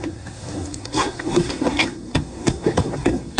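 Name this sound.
hand tool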